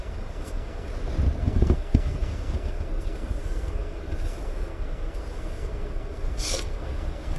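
Steady low rumble, louder for a moment about a second in, with a short sharp swish about six seconds in as bedding is moved.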